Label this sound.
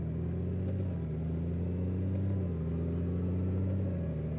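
motorcycle engine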